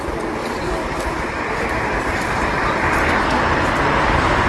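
Motor vehicle noise: a steady low rumble that slowly grows louder, like a vehicle approaching.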